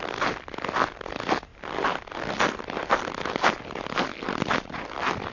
ул. Лесная, Сергиев Посад, Московская обл., Россия - Winter walk
Several people walking on the winter path in the forest. It's frosty, temperature is about -19C. Nice shiny day.
Recorded with Zoom H2n (MS mode).
17 January 2021, 12:25